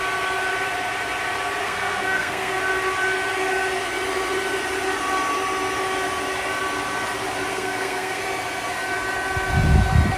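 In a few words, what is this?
machine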